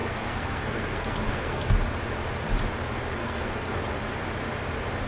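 A few faint clicks of a computer mouse and keyboard over a steady low hum, with a soft thump about two seconds in.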